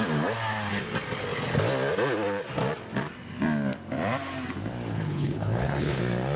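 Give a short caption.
Dirt bike engines revving up and down over and over as the bikes ride along a dirt trail.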